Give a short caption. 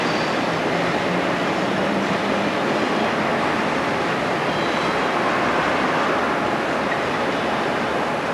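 Freight train of sliding-wall covered wagons and flat wagons rolling by.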